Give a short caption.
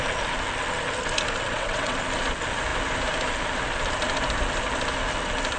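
Wind rushing over the microphone and tyre noise as a bicycle rolls along a paved road: a steady, uneven rush with heavy low rumble.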